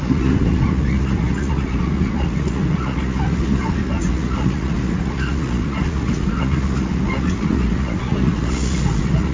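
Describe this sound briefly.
Steady running noise inside a moving electric passenger train carriage: a continuous low rumble from the wheels on the track.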